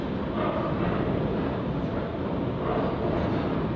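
Steady loud rushing noise of wind buffeting the microphone over churning, foaming tsunami floodwater, swelling slightly every second or so.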